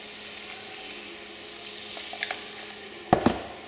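Hot butter-and-flour roux in a frying pan sizzling steadily as milk goes in and a silicone spatula stirs it. Two sharp knocks come a little after three seconds in.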